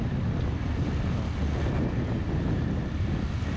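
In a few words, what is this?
truck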